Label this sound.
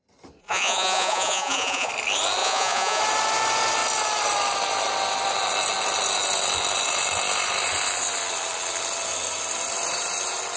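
angle grinder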